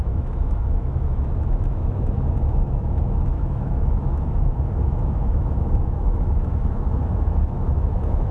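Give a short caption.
A car driving at a steady speed, heard from inside the cabin: engine and road noise as an even low rumble.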